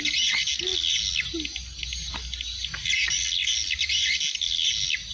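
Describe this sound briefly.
Birds chirping and calling over a field.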